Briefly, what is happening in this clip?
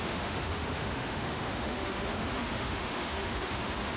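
Creek water rushing over a small concrete weir and down shallow rapids: a steady, even rush of churning white water.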